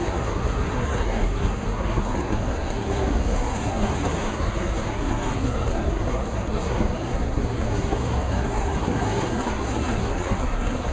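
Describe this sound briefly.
Freight train's tank cars rolling past at close range, a steady rumble of steel wheels on rail that holds at one level throughout.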